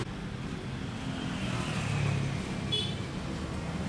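A motorcycle engine idling with a steady low hum, growing a little louder near the end.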